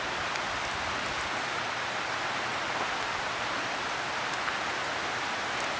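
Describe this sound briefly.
Steady outdoor background hiss with a few faint, short clicks.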